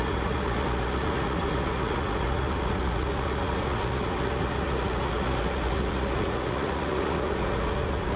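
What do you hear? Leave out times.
Diesel engines of a tractor and a self-propelled forage harvester running steadily under load while chopping maize.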